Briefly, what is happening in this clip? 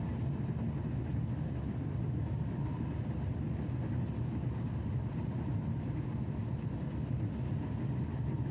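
Eurobahn regional train running at speed, heard from inside the passenger cabin: a steady, even running noise of the wheels on the rails and the train, with a faint steady tone above it.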